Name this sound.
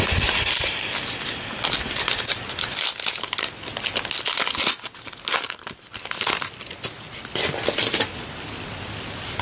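card pack wrapper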